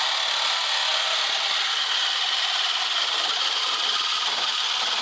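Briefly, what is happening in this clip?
Reciprocating saw fitted with a Starrett blade cutting through a steel bar of a vehicle chassis, running steadily with a high, rasping sawing noise.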